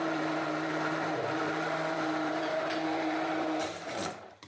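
Hand-held immersion blender running steadily with a motor whine as it blends pumpkin cake batter with cream just added; the motor cuts off about four seconds in.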